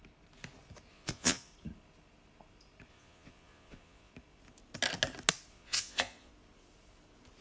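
A few sharp clicks and taps of a stylus on a drawing tablet as dashed lines are drawn, bunched about one and a half seconds in and again around five to six seconds in.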